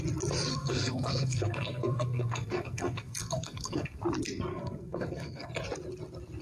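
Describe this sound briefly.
Close-up chewing and crunching of crisp fried food eaten by hand: fried chicken crumbs and a krupuk cracker.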